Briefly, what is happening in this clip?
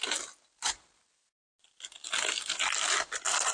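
Plastic packaging crinkling and tearing as it is opened by hand.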